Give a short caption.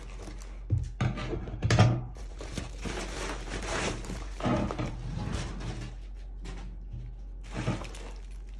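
Hands unboxing a parcel: a plastic mailer bag torn open, with plastic packaging and bubble wrap crinkling and rustling. A few sharp thuds as things are set down or knocked on the desk.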